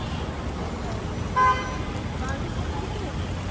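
Steady low city street and traffic noise, with one short vehicle horn toot about one and a half seconds in.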